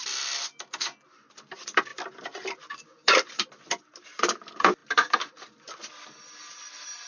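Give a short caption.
Woodworking power tools.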